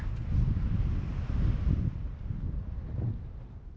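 Wind buffeting the microphone of a camera carried under a tandem BASE parachute gliding in to land: a steady low rumble with a fainter hiss above, easing a little near the end as the canopy slows.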